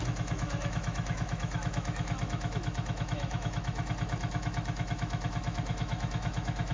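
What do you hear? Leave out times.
Lanz Bulldog tractor's single-cylinder hot-bulb two-stroke engine idling with a steady, even chug of firing strokes.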